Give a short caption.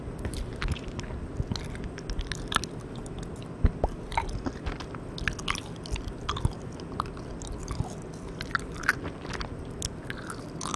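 Close-miked mouth chewing of Malang Cow soft, sticky-chewy milk candy: irregular wet smacks and clicks.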